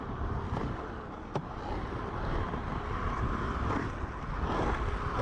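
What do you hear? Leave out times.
Skateboard wheels rolling over a concrete bowl.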